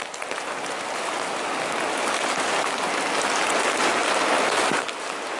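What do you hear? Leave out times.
Cummins Falls waterfall rushing, a loud steady roar.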